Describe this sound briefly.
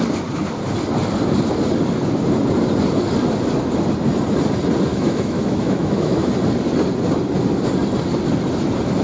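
Loaded coke hopper cars of a freight train rolling past close by: a steady rumble of steel wheels on rail with clicking over the rail joints.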